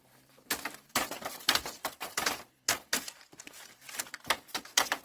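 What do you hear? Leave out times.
Green bamboo poles being split into strips with a machete: an irregular run of sharp knocks, cracks and splintering clicks.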